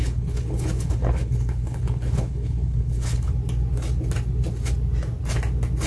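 Pages of a 12-by-12 patterned scrapbook paper pad being turned one after another: soft, scattered paper rustles and flicks, over a steady low hum.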